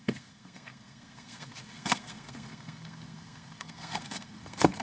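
Hands handling a small cardboard sunglasses box: low rubbing with three sharp knocks or taps, the loudest near the end.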